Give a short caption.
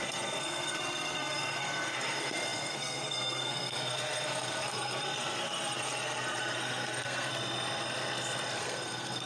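Electric RC rock crawler's motor and gears whining steadily as it crawls.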